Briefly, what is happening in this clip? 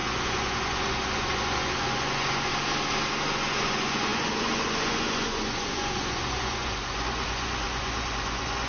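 Truck engine running with a thick, heavy exhaust note, its revs shifting a few times.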